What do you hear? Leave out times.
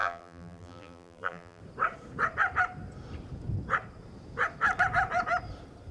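Coyote barking and yipping.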